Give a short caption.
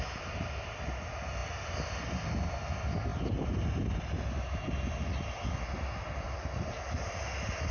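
The four turbofan engines of a BAe 146-200 airliner running steadily, heard from beside the runway.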